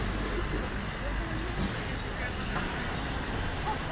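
Street traffic at a city intersection: a box truck passing close by, with a steady low rumble of engines and tyres that is heaviest in the first two seconds.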